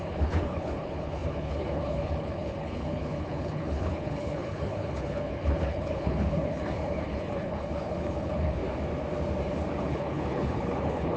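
Tokyo Metro 10000 series subway car heard from inside while running: a steady rumble of wheels on rail with a few sharp clicks, growing a little louder near the end.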